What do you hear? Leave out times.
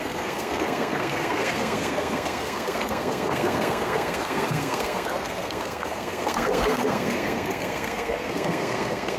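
Sea waves washing onto the shore: a steady wash of surf.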